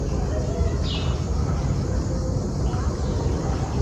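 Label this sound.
chirp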